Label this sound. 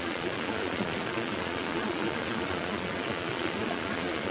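stream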